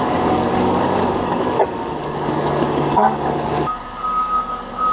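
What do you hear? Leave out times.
Fire engine running, heard from inside the cab with a steady low hum and a few sharp clicks.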